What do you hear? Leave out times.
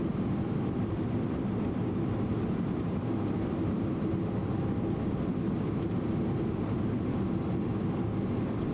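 Steady cabin drone inside a Boeing 767-300 twinjet taxiing, its engines and ground roll giving a constant low rumble and hum with a faint high whine over it.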